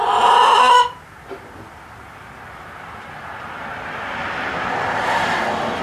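A domestic hen gives one loud call lasting about a second. Then a soft rushing noise swells and fades over several seconds.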